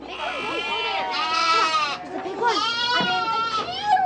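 Goats bleating: two long, wavering bleats, each well over a second long, one after the other.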